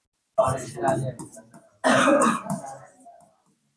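A person's voice in two short bursts about a second and a half apart, the second louder, each starting suddenly.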